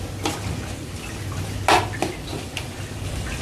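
Metal ladle stirring and scraping mutton masala in a stainless steel kadai, with a few sharp clinks of metal on metal, the loudest about one and a half seconds in, over a faint frying sizzle.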